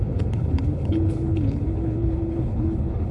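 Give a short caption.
Steady low rumble of a moving vehicle's cabin.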